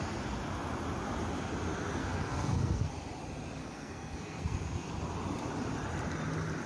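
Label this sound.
electric bus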